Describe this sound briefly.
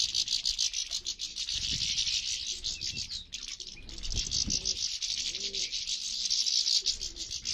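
Many small finches chirping and twittering together in a dense, continuous chorus. A few low coos come and go, and there are occasional short low thumps.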